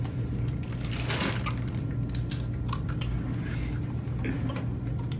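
Crunching and chewing dry, uncooked instant ramen noodles eaten straight from the packet, with small crinkles and clicks from the wrapper and a plastic water bottle being handled, over a low steady hum.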